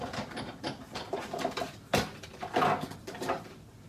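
Plastic cutting plates and an embossing folder being pulled out of a hand-cranked Big Shot machine and handled, with scattered small knocks and rustles and one sharp plastic clack a little after two seconds in.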